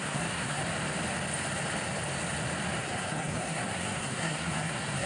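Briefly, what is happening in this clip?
Yanmar AW1000V combine harvester running steadily under load while cutting rice, its engine and threshing mechanism making a continuous, even machine drone.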